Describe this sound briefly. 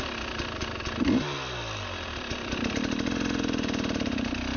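Dirt bike engine under way, revs rising and falling again and again, with several quick drops in pitch and short sharp blips of throttle.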